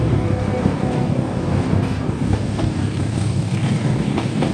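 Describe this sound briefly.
Czech Railways class 749 diesel locomotive approaching and passing at speed with its train.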